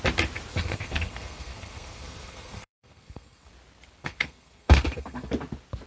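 Laser-cut wooden walking Moai model clicking and clacking as it rocks step by step down a board ramp, the clicks dying away as it stalls on a slope too gentle to keep it walking. After a short break, a few more clicks and one loud clack about four and a half seconds in as it tips over off the ramp, followed by smaller rattles.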